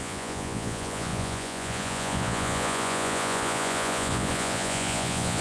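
Sea surf breaking and washing up a sandy shore against a rock breakwater, in a steady wash of noise, with wind buffeting the microphone.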